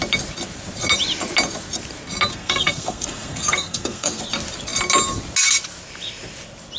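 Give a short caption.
Irregular metal clinks and clanks of a large 55 mm open-end spanner being worked on the steering-cylinder pin nut of a T-150K tractor, steel knocking on steel.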